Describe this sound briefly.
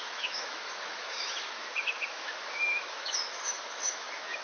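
Steady rush of fast-flowing river water, with many short, high bird chirps scattered throughout.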